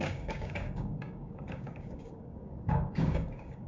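A few short knocks and clatters of plastic toys handled in a plastic bucket, the loudest pair about three seconds in.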